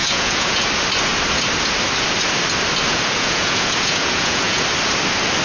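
Scattered small metallic clicks and taps, the sharpest about a third of a second in, as a metal pole is fitted and adjusted in a folding steel camp table. Under them runs a steady background hiss.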